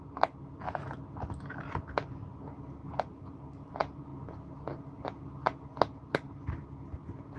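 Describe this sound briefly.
Sticks of white blackboard chalk being bitten and chewed, with sharp, irregular crunches and cracks.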